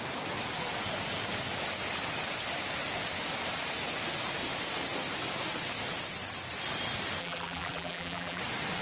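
Heavy rain pouring down in a loud, steady hiss. A brief high gliding tone sounds faintly about six seconds in.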